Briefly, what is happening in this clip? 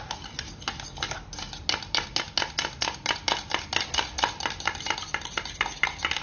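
Metal spoon stirring cocoa in a stainless steel milk jug, clinking rapidly and evenly against the jug's sides.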